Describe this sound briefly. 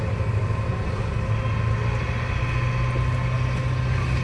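An engine running steadily, a low even hum.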